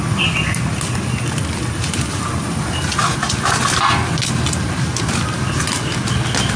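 Kitchen knife scraping the skin off young tamarind pods: a run of small scratchy clicks, with a louder scrape about three and a half seconds in, over a low background hum.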